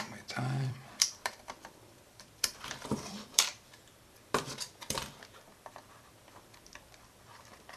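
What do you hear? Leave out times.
Small clicks, taps and light clatter of a circuit board and hand tools being handled and set down on a table.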